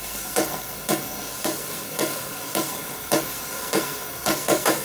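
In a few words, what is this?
clicks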